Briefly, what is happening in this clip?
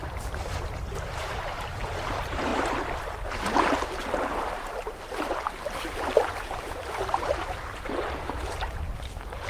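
Small waves lapping and washing onto a sandy shore, an irregular splashing wash over a low steady rumble.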